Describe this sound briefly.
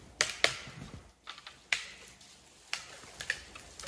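Footsteps crunching through snow and brush: a string of irregular sharp crunches and cracks as someone walks across snow-covered ground littered with branches.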